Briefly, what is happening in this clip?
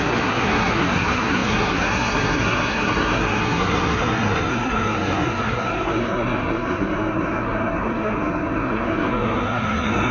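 Muddy floodwater rushing over rocks and pouring over the edge of a road in a small cascade, a steady unbroken rush.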